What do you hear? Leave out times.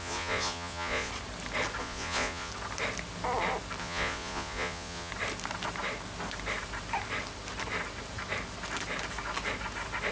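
Siberian husky puppy asleep, breathing fast in quick, irregular puffs like light panting.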